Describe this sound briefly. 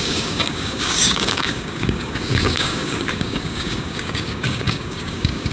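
Plastic pipe fittings handled by hand: scattered sharp clicks and light knocks as a compression elbow is fitted onto 20 mm HDPE irrigation pipe.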